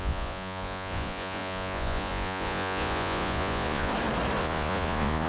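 Road traffic noise: the tyre hiss of a passing car grows louder near the end, over a steady wash of traffic, with some wind rumble on the microphone at the start.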